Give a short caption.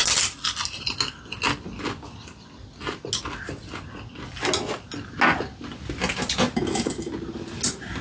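Table eating sounds.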